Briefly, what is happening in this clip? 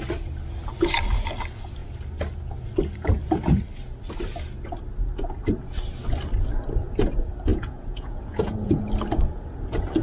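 Wind buffeting the microphone and water lapping against a small fishing boat's hull, with irregular sharp clicks and knocks throughout.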